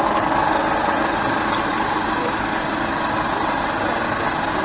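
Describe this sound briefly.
A model boat's small drive motor running steadily, heard through the hull from an on-board camera, as a steady hum with a whine.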